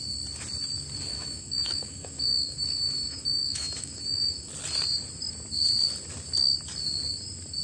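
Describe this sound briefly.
Footsteps on dry leaf litter, irregular steps through forest undergrowth, over a steady chorus of night insects: a high pulsing trill and a higher continuous whine.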